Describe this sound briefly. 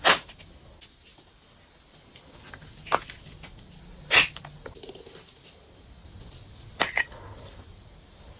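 Glossy slime making sharp air-bubble pops and clicks as it is pressed and handled, about seven of them spread out irregularly, two much louder than the rest.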